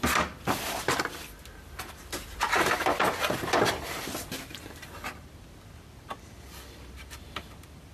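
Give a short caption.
Thin pine boards handled on a wooden workbench: scattered knocks and clatters of wood set down and shifted, with sliding scrapes.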